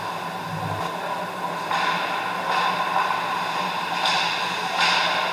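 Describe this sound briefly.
Ice hockey play in an indoor rink: skate blades scraping on the ice and sticks working the puck.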